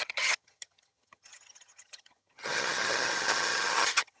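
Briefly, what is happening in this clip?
Center punch striking the sheet-metal shelf with about five sharp clicks.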